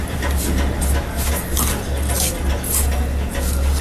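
Steel spoon stirring a dry mix of ground flaxseed and jaggery powder in a steel bowl: faint, intermittent scraping strokes over a low steady hum.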